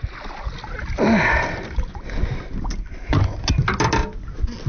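Barramundi in a landing net being lifted out of the water into a boat: water splashing off the net about a second in, then a run of sharp knocks as the net and fish come against the boat.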